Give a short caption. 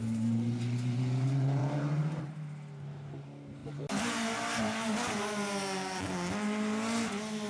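Rally cars at speed on a stage, one after another, engines revving hard and dropping in pitch at each gear change, with the sound changing abruptly where one car's pass gives way to the next.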